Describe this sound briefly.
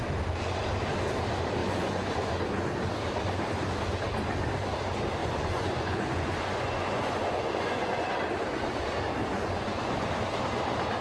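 Freight cars of a mixed freight train, mostly tank cars and covered hoppers, rolling past close by. The steel wheels run on the rails, making a steady, even noise throughout.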